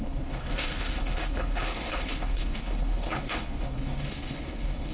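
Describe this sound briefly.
Light, irregular small metallic clicks and taps as chain-nose jewellery pliers grip and bend the wire hook on a bead of a costume-jewellery bracelet, closing the deformed link.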